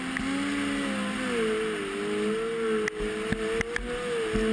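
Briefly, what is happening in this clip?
Yamaha Apex four-cylinder four-stroke snowmobile engine idling.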